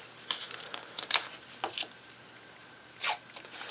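Washi tape being pulled off its roll and torn by hand, with light paper handling: four short, sharp rips over a faint rustle.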